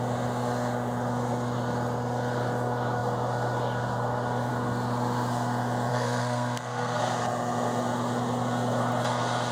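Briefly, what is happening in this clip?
Small two-stroke engine of a backpack blower running steadily at high speed.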